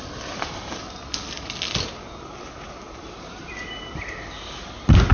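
A heavy thud about four and a half seconds in, followed at once by a smaller one. A few light knocks and snaps come before it, and a faint short high chirp just before the thud.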